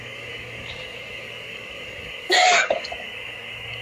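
Steady hiss of a ham radio receiver on an open frequency while listening for a reply after a CQ call, with one brief cough about two and a half seconds in.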